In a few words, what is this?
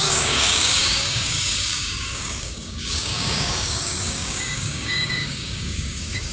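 hiss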